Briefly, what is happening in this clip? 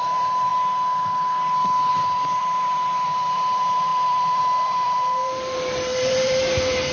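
Prestige Typhoon 05 1200-watt wet-and-dry vacuum cleaner running steadily as its nozzle sucks dust from a car's floor carpet, with a high steady whine over the rush of air.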